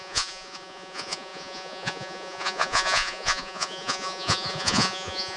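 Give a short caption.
Clicks and clacks of a CZW 556 rifle's parts being handled and fitted together by hand during reassembly, coming in clusters, with birds chirping faintly behind.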